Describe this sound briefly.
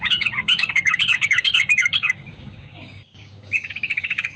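Yellow-vented bulbul (trucukan) singing.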